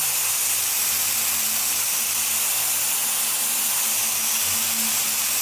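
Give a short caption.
Angle grinder with a red non-woven abrasive disc polishing a steel cleaver blade.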